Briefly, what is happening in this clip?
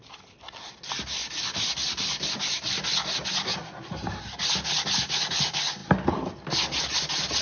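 Sandpaper wrapped around a block, rubbed back and forth by hand over a round wooden board in fast, even strokes.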